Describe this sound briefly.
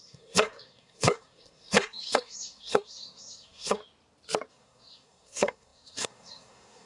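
Chef's knife slicing a carrot on a wooden cutting board.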